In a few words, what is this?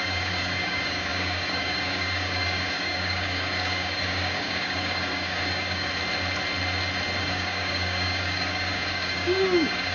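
lathe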